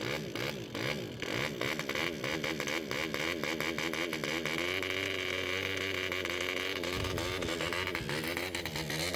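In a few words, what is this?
model aircraft engine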